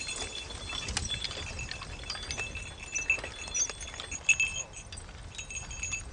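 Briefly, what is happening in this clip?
Metallic jingling and clinking of draft-horse harness and trace chains, repeated high ringing notes with occasional low thuds of movement.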